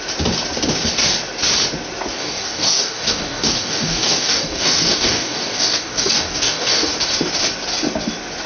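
Red-nose pit bull puppies scrabbling and shuffling on a pegboard floor: claws scratching and paws pattering in irregular bursts, with the rustle of a hand handling them.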